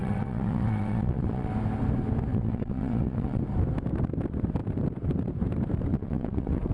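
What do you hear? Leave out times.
Race car engine running hard at racing speed, heard from inside the cockpit.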